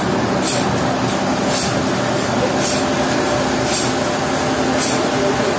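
Sawmill machinery running steadily with a constant hum, and a short hiss that repeats about once a second.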